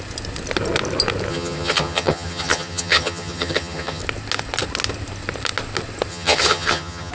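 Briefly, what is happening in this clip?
Wood fire crackling under a cast-iron skillet, with sharp irregular pops.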